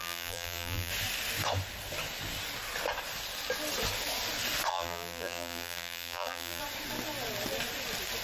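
Vegetables frying and sizzling in a large metal wok over a wood fire while a metal ladle stirs them, the ladle scraping and knocking against the pan about five times.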